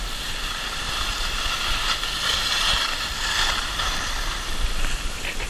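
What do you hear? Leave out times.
Skis sliding and scraping over soft, choppy snow, a steady hiss that swells and fades, with wind rushing over the microphone as a low rumble.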